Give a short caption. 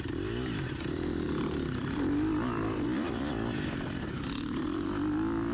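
GasGas EX 250F dirt bike's four-stroke single-cylinder engine, heard close from on the bike as it is ridden, its revs rising and falling again and again.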